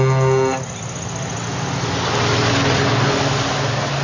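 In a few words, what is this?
truck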